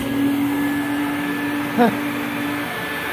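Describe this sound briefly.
Quantum QX 8002 upright vacuum cleaner running steadily on carpet: a constant rush of airflow with a thin, steady high whine and a low hum from the motor.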